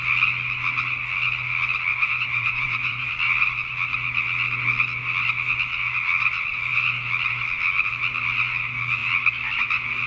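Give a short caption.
Dense chorus of many Pacific tree frogs calling over one another in a continuous mass of overlapping croaks. A steady low hum runs faintly underneath.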